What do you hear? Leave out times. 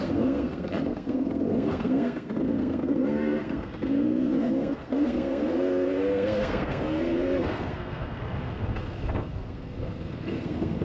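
KTM 300 XC two-stroke single-cylinder dirt bike engine being ridden on a rough trail.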